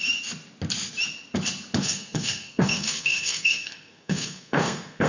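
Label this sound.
ink roller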